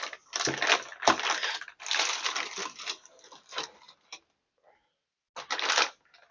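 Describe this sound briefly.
Crinkling plastic bags and cardboard packaging being handled while a box is unpacked, in irregular bursts with short pauses.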